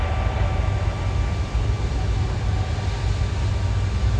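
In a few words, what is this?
jet engine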